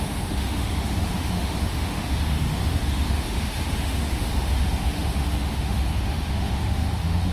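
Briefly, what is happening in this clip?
City street traffic on rain-wet pavement: a steady rumble of engines and tyre noise.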